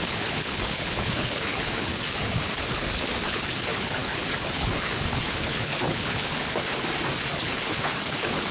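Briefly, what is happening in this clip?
Hail up to 2–3 cm across falling hard with rain in a strong hailstorm: a dense, steady hiss with many scattered sharp ticks of hailstones striking.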